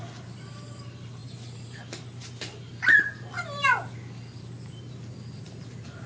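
Baby macaque giving a quick run of short, high squeals that fall in pitch, about three seconds in.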